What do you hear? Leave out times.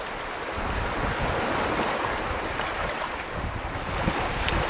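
Small Baltic Sea waves washing in and out over a pebble beach, water lapping among the stones, with wind rumbling on the microphone in the first moment.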